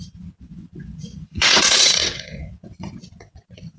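A tossed five pence coin landing on a hard surface and rattling for about half a second, about one and a half seconds in.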